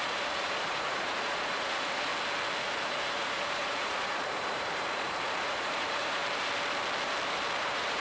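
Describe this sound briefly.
Model aeroplane's motor and propeller running at a steady cruise, heard from the onboard camera: a steady whine over a loud rush of wind.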